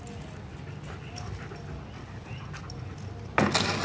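Cardboard box rustling and scraping as a German shepherd pushes its head into it, starting suddenly about three and a half seconds in. Before that it is quiet, with a few faint light clinks.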